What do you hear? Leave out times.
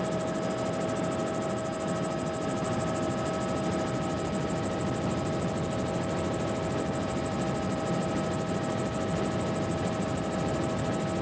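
Helicopter in flight, heard from inside the cabin: a steady drone of engine and rotor with a steady high whine on top.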